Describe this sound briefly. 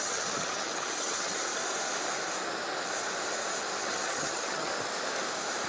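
Canister backpacking stove burner hissing steadily under a pot.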